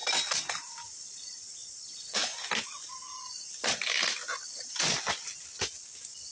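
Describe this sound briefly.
A long pole cutter hacking at oil palm frond and bunch stalks, making a series of sharp, irregular cracks and knocks. Insects drone steadily and high-pitched underneath.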